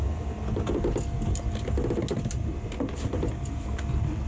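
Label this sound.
boat engine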